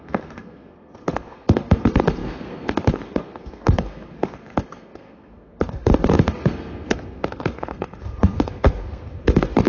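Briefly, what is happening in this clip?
Aerial fireworks display.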